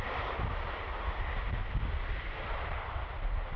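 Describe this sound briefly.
The four Soloviev D-30KP turbofan engines of an Ilyushin Il-76TD freighter running as the aircraft rolls out on the runway after touchdown: a loud, steady jet noise over a deep rumble.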